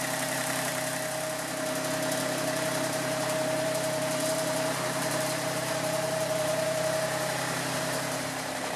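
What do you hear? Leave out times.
John Deere 955 compact tractor's three-cylinder diesel engine running steadily at idle.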